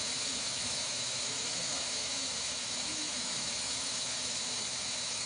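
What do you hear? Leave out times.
Handheld hot-air vinyl welding gun blowing with a steady hiss while its nozzle lays a welding rod into a vinyl floor seam.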